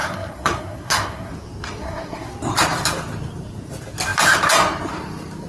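Red wire birdcage rattling and clacking as it is handled by hand: several short metallic knocks, the loudest pair about four seconds in.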